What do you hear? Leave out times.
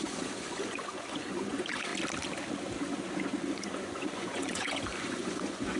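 Hands splashing and sloshing in a shallow, muddy trickle of ditch water while digging out a plant root.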